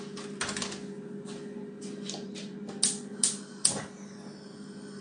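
Light, scattered ticking from rice cooking in a pot on a gas hob, over a steady hum. About three seconds in come three sharp clicks in quick succession from the hob's control knobs.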